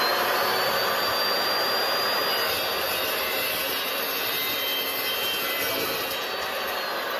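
Evolution R355CPS 14-inch metal-cutting chop saw starting up with a quickly rising whine. Its carbide-tipped blade then cuts through a round steel tube with a harsh, steady grinding noise. About six and a half seconds in, the motor's whine starts to fall as the saw winds down.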